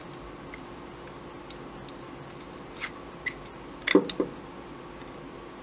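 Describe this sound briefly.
A handful of small sharp clicks and knocks from a Honda CB650 carburetor's metal float bowl and drain plug screw being handled and turned in the fingers.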